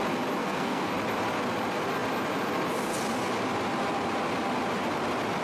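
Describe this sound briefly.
Spray drying plant running.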